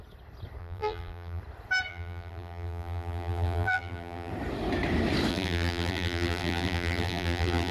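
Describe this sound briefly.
Class 5600 electric freight locomotive sounding a few short horn toots as it approaches.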